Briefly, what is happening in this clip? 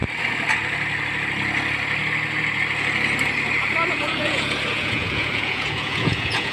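27 hp VST Shakti MT 270 compact tractor's diesel engine running steadily under load as it pulls a disc plough through dry soil.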